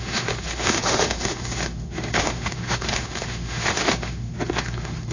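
Clear plastic packaging crinkling and tearing as it is pulled off rubber-coated steel kayak-rack parts, with one louder snap of the plastic about three and a half seconds in.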